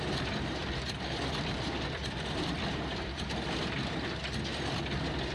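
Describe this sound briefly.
New Holland Super 66 small square baler running.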